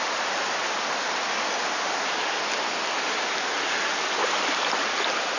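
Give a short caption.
Shallow river running over stones in a riffle: a steady, even rush of water.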